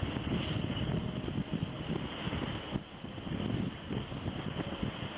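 Big-rig truck's engine running as it drives along the road, mixed with gusty wind rumble on the microphone.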